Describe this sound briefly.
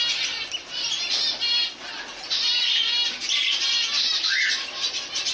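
Hatchling budgerigar chicks giving raspy begging chirps in quick repeated runs.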